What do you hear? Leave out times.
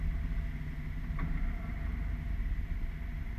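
Pilot boat's engines running steadily while it holds station alongside a large ship's hull: a continuous low rumble with a steady thin whine over it, and a few faint knocks.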